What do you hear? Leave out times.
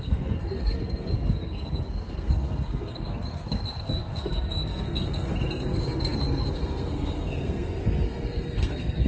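Grand Canyon Railway passenger cars rolling past, their wheels rumbling on the rails with a thin, high wheel squeal that comes and goes through the first part and dies away as the last car passes.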